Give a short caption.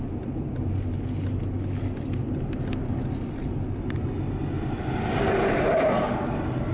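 Steady tyre and wind noise inside a Toyota car's cabin as it rolls at speed in neutral.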